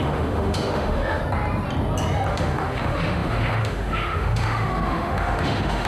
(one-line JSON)
{"title": "luxembourg, carrérotondes, drumtable", "date": "2011-11-07 22:12:00", "description": "Inside CarréRotondes, a culture location with club and theatre hall, during an open public afternoon for kids and parents. The sound of several drum sticks hitting simultaneously on a wooden table with rubber pads as well as voices by kids and parents in a open reverbing hall.\ninternational city scapes - social ambiences and topographic field recordings", "latitude": "49.60", "longitude": "6.12", "altitude": "277", "timezone": "Europe/Luxembourg"}